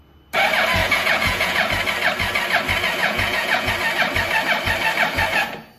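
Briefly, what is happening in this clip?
Yamaha R1 crossplane inline-four turned over by its electric starter with the spark plugs out and a compression gauge fitted, so the engine cranks without firing.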